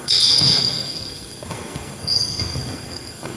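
Basketball shoes squeaking on a hardwood gym floor as players cut and jump in a drill: a sharp high squeal about a third of a second in that fades over a second, and a shorter one about halfway through. Light thuds of feet and the ball run between them.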